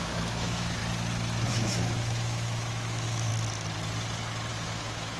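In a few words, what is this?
tractor engine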